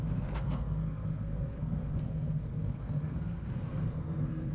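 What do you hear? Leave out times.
Wind rushing over a bicycle-mounted camera's microphone together with tyre noise on asphalt, heard throughout.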